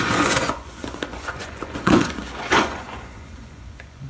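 A pocket knife slitting the packing tape on a cardboard box, a scratchy rasp at the start. About two seconds in comes a sharp snap, the loudest sound, with a softer one shortly after, then faint rustling of cardboard as the box is handled.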